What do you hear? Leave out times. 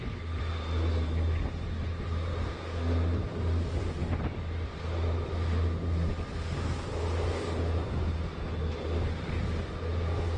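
A fishing boat's engine running steadily as a loud low hum.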